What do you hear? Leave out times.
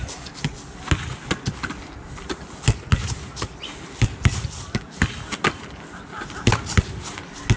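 Football kicked against a brick wall and rebounding.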